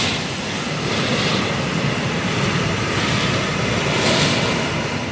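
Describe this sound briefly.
Strong gusty storm wind blowing through banana plants and garden foliage, swelling and easing in gusts.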